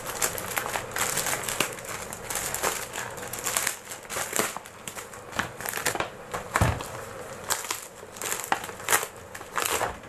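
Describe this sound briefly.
Plastic courier mailer and padded poly packing bag crinkling and rustling as they are cut open and handled, in dense irregular crackles.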